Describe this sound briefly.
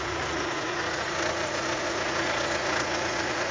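Chevrolet Winstorm's VCDi 16-valve diesel engine idling steadily.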